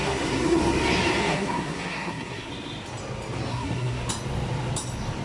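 Steady roar of a large gas burner under a big iron karahi of milk coming to the boil. Two sharp clicks near the end, from the long metal stirrer knocking against the pan.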